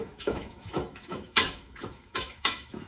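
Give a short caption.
A wooden spoon stirring meat in a metal pressure cooker pot, giving a series of irregular knocks and scrapes against the pot.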